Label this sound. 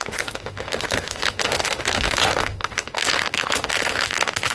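plastic packet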